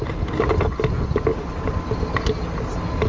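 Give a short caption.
Steady low rumble of a dive boat's engine, with scattered knocks and clicks from dive gear being handled at the rail.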